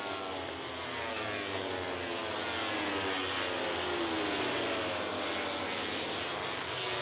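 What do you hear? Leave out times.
MotoGP racing motorcycles' 1000 cc four-cylinder four-stroke engines at high revs, bike after bike passing close by, the pitch of each dropping as it goes past.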